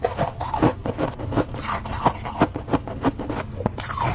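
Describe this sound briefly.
Bites and chewing of soft, powdery blue flavoured freezer frost, close to the microphone: a dense run of fine, crisp crunches with a fresh bite every so often.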